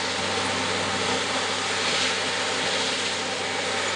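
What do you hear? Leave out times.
Loram shoulder ballast cleaner at work: its engines running and its digging wheels churning through the shoulder ballast stone, a loud, steady mechanical din with a steady low hum.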